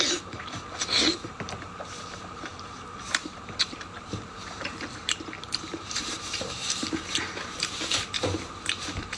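Close-up chewing and biting of stuffed pork-skin rolls, with scattered wet mouth clicks.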